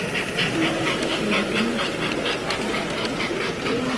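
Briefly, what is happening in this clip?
OO gauge model steam locomotive with onboard sound giving a short whistle.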